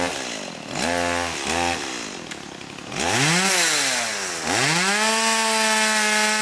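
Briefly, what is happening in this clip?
Two-stroke chainsaw revving in several short blips.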